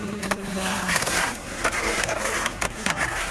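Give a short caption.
Skateboard wheels rolling and grinding on concrete, with a few sharp clacks of the board popping and landing.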